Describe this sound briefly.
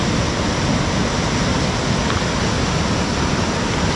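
Fast river rapids rushing: a steady, loud wash of whitewater over rocks.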